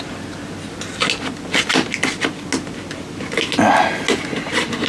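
Plastic screen bezel of a Dell Vostro 3460 laptop being pried off by hand, its clips popping loose in a run of sharp clicks and snaps that starts about a second in, with a short spell of plastic scraping near the end.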